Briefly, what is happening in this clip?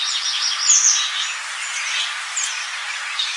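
Songbirds singing.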